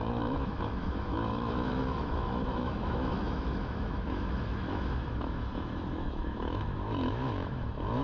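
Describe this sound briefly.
Kawasaki KX450F's single-cylinder four-stroke engine revving up and down under hard riding, its pitch rising and falling over and over as the rider works the throttle and gears.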